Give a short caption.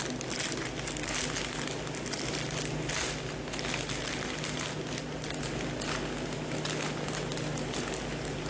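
Clear plastic bag crinkling and crackling in irregular bursts as gloved hands work a bacon-wrapped pork tenderloin into it, over a steady low mechanical hum.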